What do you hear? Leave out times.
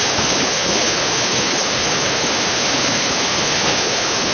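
Whitewater of a waterfall rushing through a narrow rock gorge.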